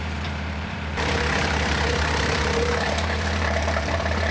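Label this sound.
wood chipper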